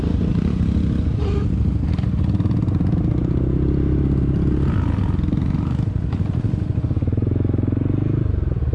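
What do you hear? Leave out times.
ATV engine running under way, its pitch rising and falling as the throttle is worked.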